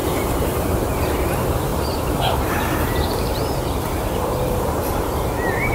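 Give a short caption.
Steady low background rumble with faint, scattered short bird calls throughout.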